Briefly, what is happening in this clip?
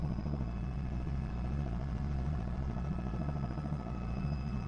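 Helicopter cabin noise: the engine and rotor running steadily and loudly, with a fast rotor beat underneath and a constant high whine above.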